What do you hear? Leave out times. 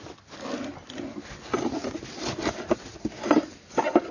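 Irregular clinks, rattles and scrapes of hand tools and metal parts while working on a trailer's brake chamber.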